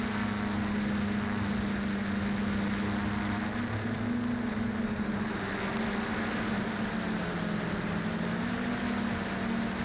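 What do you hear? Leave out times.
DJI F450 quadcopter's four motors and propellers whining, recorded from on board.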